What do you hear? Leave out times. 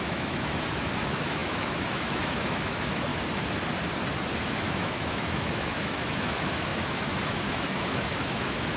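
Mississippi River running water, a steady, unbroken rushing.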